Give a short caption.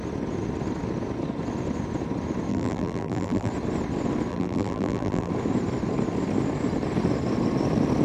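Motorcycle riding at road speed: the engine running under a steady rush of wind, heard from the rider's helmet.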